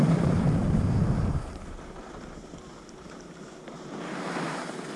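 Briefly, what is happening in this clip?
Wind buffeting the action-camera microphone while skiing downhill, with the hiss of skis sliding over packed snow that swells and fades.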